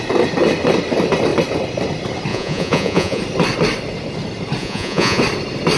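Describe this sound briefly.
Wheels of a passing container freight train clattering over rail joints at speed: sharp knocks in close pairs, one pair from each bogie's two axles, over a steady rolling rumble.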